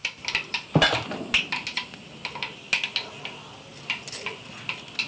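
Spoon clinking and scraping against a metal cooking vessel while stirring, in scattered sharp clinks.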